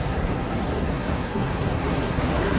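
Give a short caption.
Ocean surf.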